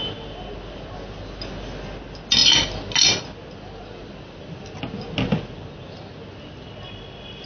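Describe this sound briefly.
Scattered clinks and knocks of tableware being handled on a tray: a metal spoon, a glass bowl and a ceramic plate.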